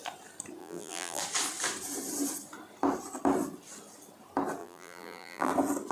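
Chalk writing on a blackboard: short scratchy strokes and irregular sharp taps as letters are written, with a quick run of taps near the end.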